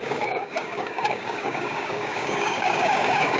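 Cordless drill spinning a very dull 2-inch hole saw as it grinds its way into the boat deck. The sound stops abruptly just before the end.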